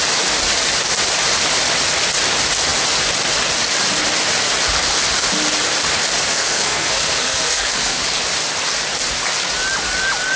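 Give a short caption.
Steady rain falling, a dense patter of drops, slowly fading out.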